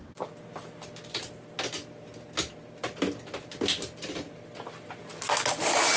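A large dog's claws clicking and tapping on a laminate floor as it walks about, in scattered ticks. About five and a half seconds in, a sudden loud rush of noise takes over and holds.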